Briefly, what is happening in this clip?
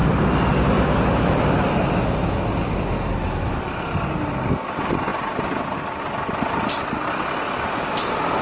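Diesel engines of heavy road-construction machines, a road roller and a motor grader, running with a steady low rumble.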